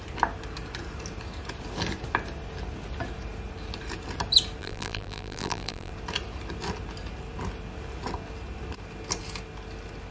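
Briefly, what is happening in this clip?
Wooden spoon stirring sauce in a glass bowl.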